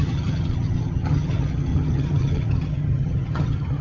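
Loud low rumble of motor traffic in a city street.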